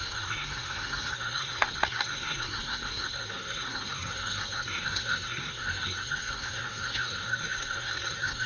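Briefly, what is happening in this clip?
Nighttime tropical forest chorus of insects and frogs.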